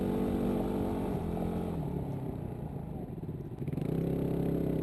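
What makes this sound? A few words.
motorcycle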